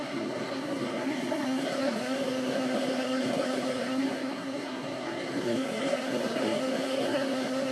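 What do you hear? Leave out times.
Denford Novamill benchtop CNC mill spindle motor running with a steady hum, its speed and pitch shifting up and down as the spindle speed override pot is turned.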